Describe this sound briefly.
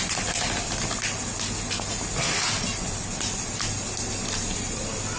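A plastic packet of sketch pens rustling.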